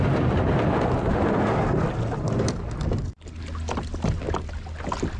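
Plastic kayak hull grinding and scraping over shore gravel as it is pushed into the water. After a sudden break a little past halfway come scattered knocks and scrapes as the paddler climbs aboard and pushes off the bank with the paddle.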